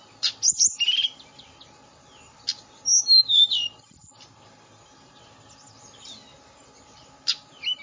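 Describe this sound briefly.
Male hill blue flycatcher (tledekan gunung) singing short, scattered phrases of high, sharp whistled notes, many sliding down in pitch.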